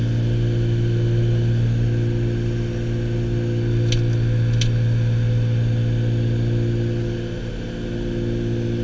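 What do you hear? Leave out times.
Piper Aerostar's twin piston engines and propellers droning steadily inside the cockpit on approach.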